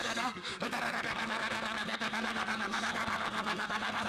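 A man praying in tongues loudly into a microphone: a rapid, unbroken run of repeated syllables, with a brief pause for breath about half a second in.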